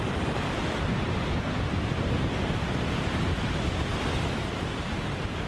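Rough, wind-driven water: waves breaking with wind, a steady rushing noise that eases a little near the end.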